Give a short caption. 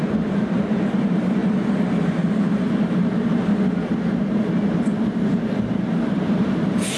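Translohr rubber-tyred tram standing at close range with a steady low hum from its equipment.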